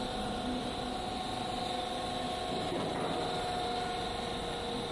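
Snack food extrusion line running: a steady machine hum from its electric motors with a held whine on top, and a brief louder rushing swell about halfway through.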